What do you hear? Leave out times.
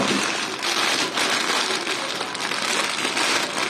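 Clear plastic wrapping and a paper gift bag crinkling and rustling in irregular bursts as a plush toy is pulled out and handled.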